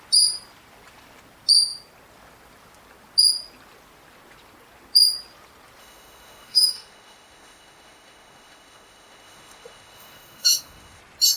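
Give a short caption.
Eurasian coot calling.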